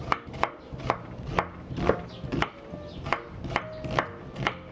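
Kitchen knife slicing a white onion into strips on a wooden cutting board: a steady series of sharp cuts, about two a second, each knocking the blade against the board.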